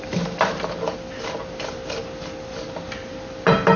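Wooden spoon stirring chopped peppers and onions in a nonstick frying pan: irregular scraping taps over a faint steady hum, with a louder clatter near the end.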